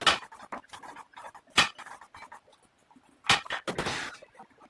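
Irregular short knocks, scrapes and rustles from a cooling-pad wall being fitted by hand at its top frame, with a longer noisy stretch about three and a half seconds in.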